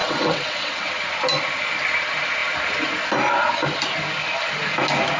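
Potato and cauliflower pieces frying with a steady sizzle in a frying pan while a steel spatula stirs them, giving a few sharp scrapes against the pan.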